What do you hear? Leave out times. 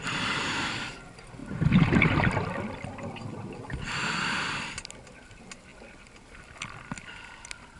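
A scuba diver breathing through a regulator: a hiss on each inhale.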